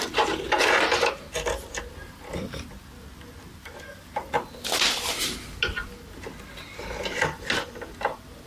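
Handling noises from a floppy drive ribbon cable and its plastic connector being worked onto the drive: scattered small clicks and brief rustles, the loudest about half a second in and about four and a half seconds in.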